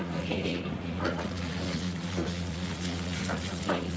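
Aluminium foil crinkling in short crackles as a roll is wrapped and rolled tight on a steel counter, over a steady low hum.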